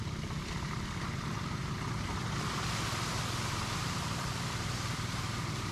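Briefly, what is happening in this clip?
ATV engine running at a steady speed.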